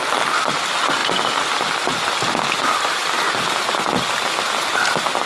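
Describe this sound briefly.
Steady rainfall with many individual drops tapping.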